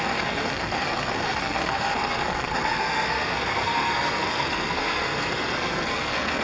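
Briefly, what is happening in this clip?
Racing kart engine running at speed on track, heard from the kart, under a loud, steady rush of noise.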